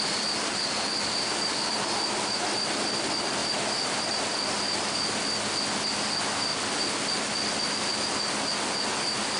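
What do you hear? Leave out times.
Night chorus of crickets.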